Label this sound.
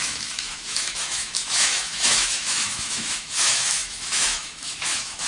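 plastic bag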